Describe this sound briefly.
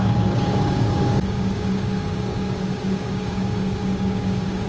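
Melbourne suburban electric trains at a station: a steady electric hum from a standing train.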